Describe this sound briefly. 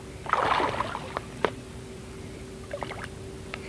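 A hooked bass splashing at the surface as it is played to the boat: a few short splashes.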